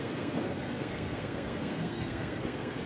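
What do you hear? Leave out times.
A loaded train of bogie grain hopper wagons rolling steadily past, steel wheels rumbling and clicking over the rail joints, with a faint high wheel squeal.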